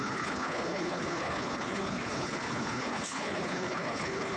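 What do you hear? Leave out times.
Model trains running on a club layout: a steady mechanical running noise from the moving locomotives and cars, mixed with the continuous background hubbub of the room.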